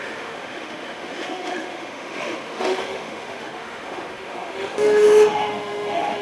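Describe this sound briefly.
Industrial immersion blender motor running while puréeing tomatoes, peppers, bread and olive oil into gazpacho.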